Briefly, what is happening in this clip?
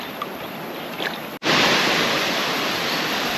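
A steady rushing noise with a few faint ticks.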